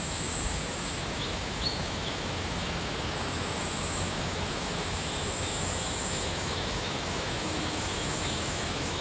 桃米里, 埔里鎮, Taiwan - In the woods
Bird sounds, In the woods, Cicadas sound
Zoom H2n MS+XY
Puli Township, Nantou County, Taiwan, 7 June